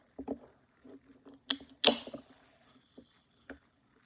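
A carbonated soda can being opened: a sharp crack of the tab about one and a half seconds in, then a louder snap with a short hiss of escaping fizz. A few lighter clicks and taps of handling come before and after.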